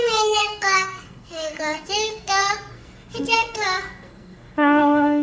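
A young boy singing in a high voice, in short phrases with brief pauses between them.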